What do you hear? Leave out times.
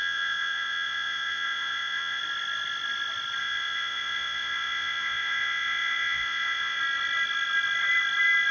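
Cicadas singing: several steady high-pitched tones at different pitches overlap, some dropping out and others joining.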